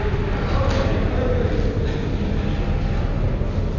waiting for the Speed Ferry to Tarifa, cafe, stairs to the embarquement, lot of concrete around